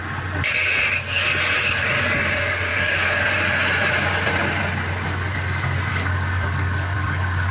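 Wood lathe running with a steady motor hum. About half a second in, a hissing friction rub starts as a hand presses along the spinning turned wooden piece, and it stops about two-thirds of the way through.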